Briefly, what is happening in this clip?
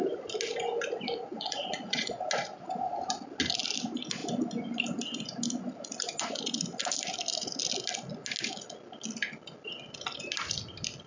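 Irregular sharp ticks and taps of raindrops dripping onto a clear plastic window bird feeder, some in quick clusters, over a soft low background murmur.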